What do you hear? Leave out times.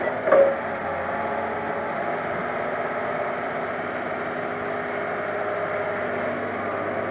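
Komatsu crawler excavator's diesel engine running steadily as the machine works, swinging and lifting a loaded bucket of soil over a dump truck, its pitch shifting a little with the load.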